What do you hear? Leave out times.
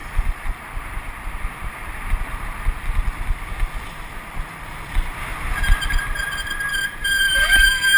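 Wind rushing over the camera microphone of a moving bicycle in street traffic.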